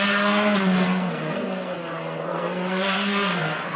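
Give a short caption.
Hyundai i20 R5 rally car's 1.6-litre turbocharged four-cylinder engine at hard throttle, revving up through a series of quick gear changes as the car drives past and away. The pitch climbs and falls back with each shift.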